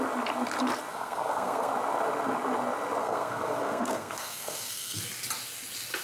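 Stick blender running in a glass bowl of tomato sugo, churning the liquid; the noise drops away about four seconds in.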